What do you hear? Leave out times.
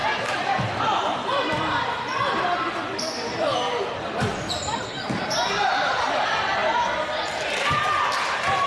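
Live basketball game sound in a large gym: the ball bouncing on the hardwood floor, sneakers squeaking, and voices of players and spectators calling out throughout.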